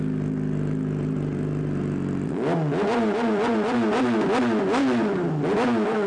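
Yamaha R6 sport bike's inline-four engine idling steadily, then from about two and a half seconds in revved in quick repeated throttle blips, each rising and falling, about one and a half a second. The engine picks up revs on a light touch of throttle, which the owner puts down to the freshly set Dynojet Power Commander.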